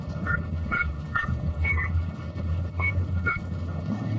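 Touch-tone keypad beeps from a Samsung Galaxy Y's phone dialer as number keys are tapped: about seven short beeps, unevenly spaced, over a steady low hum.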